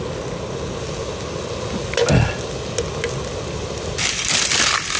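One sharp knock about two seconds in and two faint ticks, then rustling and crinkling of a plastic bag from about four seconds in.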